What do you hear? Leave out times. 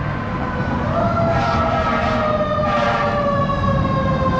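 Fire truck sirens wailing in long, slow sweeps over traffic noise.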